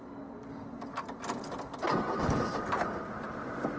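Diesel engine of a Mercedes T1 209D van starting, heard from inside the cab: a sudden loud burst about two seconds in as it cranks and catches, then it runs on.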